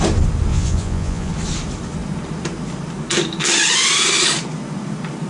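Cordless brushless impact wrench with a 3/8-inch drive, backing out an oil pan bolt on a Jeep 4.0 inline-six. After a few short knocks near the start, it gives a brief burst, then runs loudly for about a second and stops sharply.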